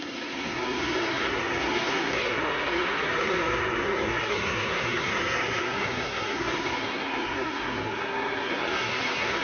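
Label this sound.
paramotor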